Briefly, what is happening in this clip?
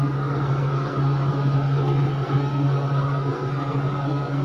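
A steady machine hum with several fixed tones, like a running motor, unchanging in level.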